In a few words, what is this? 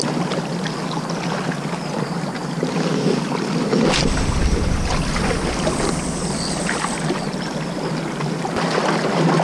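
waves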